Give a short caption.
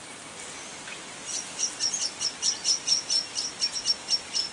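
Brown treecreeper giving sharp single high calls.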